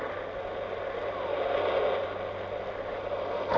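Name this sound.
fireworks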